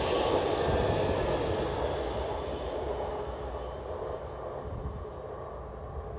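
Øresundståg electric multiple unit running past and away along the track, its running noise loud at first and fading steadily from about two seconds in as it recedes.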